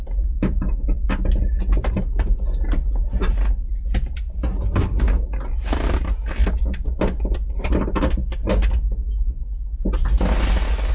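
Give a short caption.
Phillips screwdriver driving a screw to fasten a helicopter door's overextension safety limiter: scattered small clicks, ticks and scrapes of tool and hardware, over a steady low hum.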